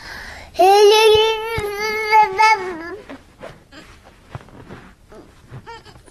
Sound effects > Human sounds and actions
Recording of 1 year old sad and happy